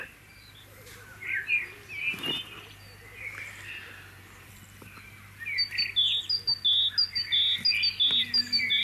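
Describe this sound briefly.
Songbirds singing outdoors, several chirping and warbling phrases overlapping.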